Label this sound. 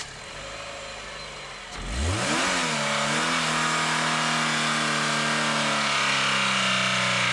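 car engine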